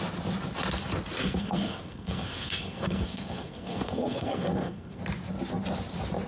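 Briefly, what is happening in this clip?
Sheet of paper being folded and creased by hand.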